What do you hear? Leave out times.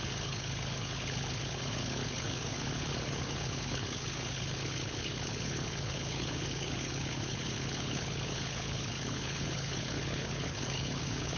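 Corvair 2850 air-cooled flat-six aircraft engine and propeller running smoothly on a ground run.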